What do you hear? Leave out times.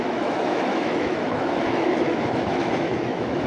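Freight train of open wagons and tank wagons, hauled by an electric locomotive, passing close by.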